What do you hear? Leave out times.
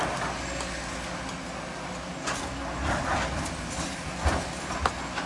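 Kobelco hydraulic excavator's diesel engine running steadily while its bucket drops sand and stones into a dump truck's bed, with irregular clattering knocks now and then.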